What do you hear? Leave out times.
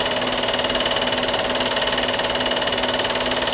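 Steady mechanical whir and hum over a hiss, with no change. Nothing on the track comes from the canoes or the water.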